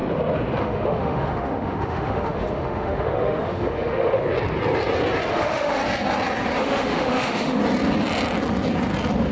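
F-16 fighter jet's single turbofan engine running loud during a demonstration pass, a steady rushing roar whose pitch sweeps downward in the second half as the jet moves past.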